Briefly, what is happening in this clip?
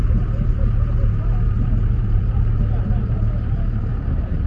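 Low, steady rumble of vehicle engines running, with people's voices faintly in the background.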